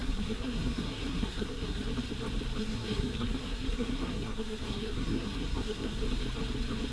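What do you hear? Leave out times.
Fishing boat's inboard engine running steadily under way: a constant low drone with a steady hum.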